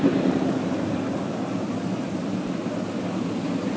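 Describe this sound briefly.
Sprintcar V8 engines running at low revs in the background, a steady drone.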